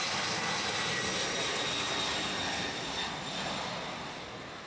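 Boeing 767-300ER's twin jet engines at takeoff thrust as the airliner lifts off and climbs away: a loud roar with a steady high whine, fading over the last couple of seconds.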